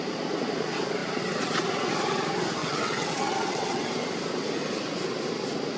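A steady engine drone that keeps on without change, like a motor running at a distance.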